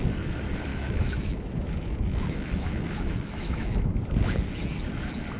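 Steady rushing of river water mixed with wind buffeting the microphone.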